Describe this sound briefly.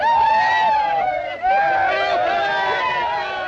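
A group of men shouting and cheering together, many voices overlapping at once.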